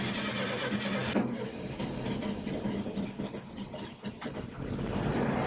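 A car engine running loudly and steadily, with a sharp click about a second in.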